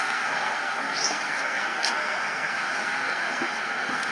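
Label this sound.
bird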